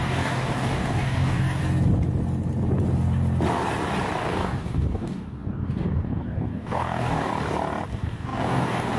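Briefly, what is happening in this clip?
Tractor-driven wood chipper grinding a tree trunk fed in by its crane: a loud, continuous chipping and grinding over the heavy engine. A few times the chipping briefly drops out and the engine note rises.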